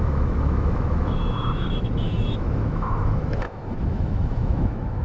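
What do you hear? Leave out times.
Yamaha FZ25 motorcycle's single-cylinder engine running at a steady cruise, with wind rushing over a helmet-mounted action camera.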